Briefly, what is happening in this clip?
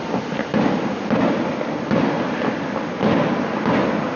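Aerial firework shells bursting in steady succession: more than a dozen sharp booms, each trailing off.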